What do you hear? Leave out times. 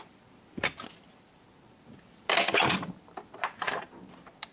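Hard plastic clicking, tapping and scraping as a battery pack's plug is connected and the pack is pressed into the plastic battery compartment of a toy car.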